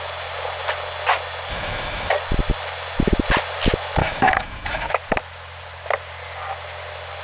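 High-voltage electric arc drawn from two microwave-oven transformers at about 4,000 volts: a steady loud buzz with irregular crackling snaps, thickest in the middle, the loudest about four and a half seconds in.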